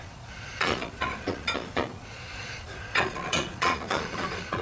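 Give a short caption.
A steel wrench clicking and clinking on the base nuts of a Caterpillar 60's water manifold as they are snugged down: about a dozen short, sharp metal clicks in irregular clusters.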